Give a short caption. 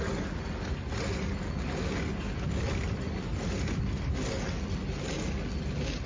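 Soontrue SZ1000 flow-pack wrapping machine running, a steady low drone with frequent sharp clicks and metallic clacks as it wraps metal door hardware in film.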